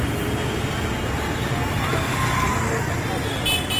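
Steady street traffic noise of passing vehicles, with a high-pitched vehicle horn sounding near the end.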